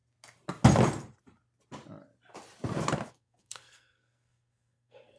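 Handling noise from a Milwaukee Packout fabric tool bag being moved and set down on a plastic Packout case: a few thunks with small clicks and rustles between, the loudest about a second in and another near three seconds.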